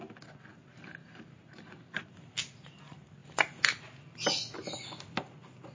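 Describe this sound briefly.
Scattered small clicks and knocks of a pressure washer's plastic handle housing and a screwdriver as the handle is taken apart.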